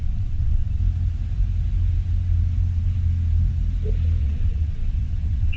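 A steady low rumble of background noise, with no other clear sound over it.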